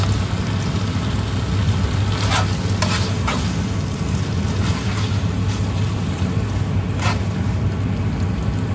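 Spaghetti in tomato sauce sizzling in a frying pan as it is tossed with metal tongs, with a few sharp clicks of the tongs against the pan, over a steady low hum. The sizzling cuts off suddenly near the end.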